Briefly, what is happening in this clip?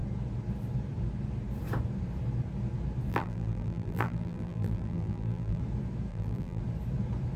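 A kitchen knife knocking a few times on a cutting board as potatoes are diced.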